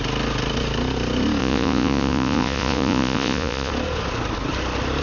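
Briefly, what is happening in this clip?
Enduro motorcycle engine running under load as the bike is ridden.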